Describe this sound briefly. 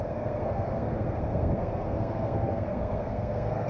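Honda CBR300R's single-cylinder engine idling in slow stop-and-go.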